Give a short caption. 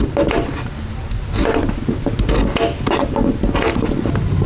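Kitchen knife cutting raw potatoes into chunks on a cutting board: irregular knocks of the blade going through the potato onto the board.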